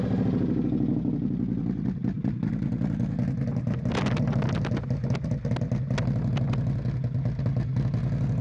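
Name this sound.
ATV engine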